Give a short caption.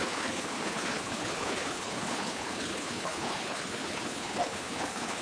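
Steady, even rushing noise of a large indoor competition swimming pool hall, like running water, with no break or change.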